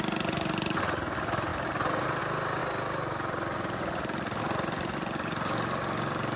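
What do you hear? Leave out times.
Coleman BT200X mini bike's small single-cylinder engine running while riding, its pitch and loudness rising and falling as the throttle is opened and eased off.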